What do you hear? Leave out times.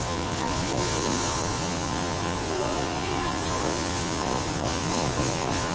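Wooden spatula stirring and scraping mashed boiled potato and spices around a non-stick pot, with irregular light knocks of the spatula against the pan over a faint steady sizzle.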